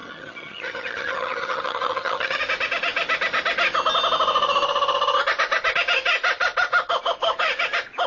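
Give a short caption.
Bird calls: a few light chirps.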